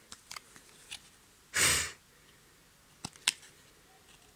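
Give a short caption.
Trading cards handled by hand: quiet rustling and sharp little clicks and snaps of card stock as cards are picked up and turned over.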